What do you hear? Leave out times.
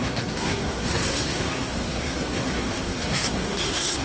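Felt-tip marker writing on paper: several faint, short scratchy strokes.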